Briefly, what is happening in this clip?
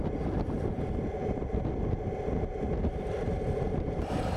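Wind buffeting the microphone in gusts, with 1:16 scale Taigen RC tanks running underneath as a faint steady whine.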